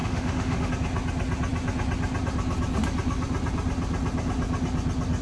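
Fishing boat engine idling steadily, a fast, even low chugging with a constant hum, and one short click about two and a half seconds in.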